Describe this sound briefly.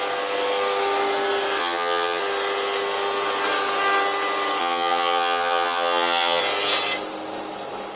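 Rikon 25-010H planer-thicknesser cutting a timber board in thicknessing mode.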